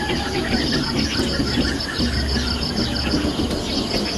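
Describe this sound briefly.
Insects trilling in steady, evenly pulsed chirps, with bird calls and a few scattered sharp clicks.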